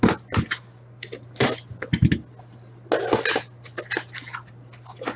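A sports card box being opened by hand: irregular rustling, scraping and tearing of plastic wrap and cardboard, with a couple of light knocks near the start and a longer rustle about three seconds in.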